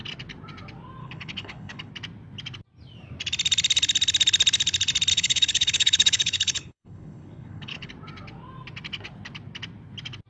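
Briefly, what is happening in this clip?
Caladi woodpecker calls.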